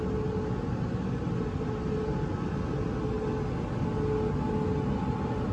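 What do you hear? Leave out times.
Tze-Chiang limited express electric train pulling slowly out of an underground station, with a steady electric hum over a low rumble of wheels on track. It grows a little louder as the power car passes close by.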